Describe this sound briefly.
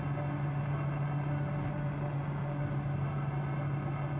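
Car AM radio playing static: a loud, steady hiss and crackle over a low hum, the atmospheric noise picked up from lightning.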